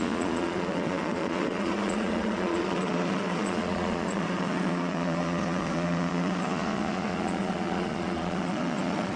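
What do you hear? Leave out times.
Heavy vehicle engine running close by, its engine speed slowly rising and falling.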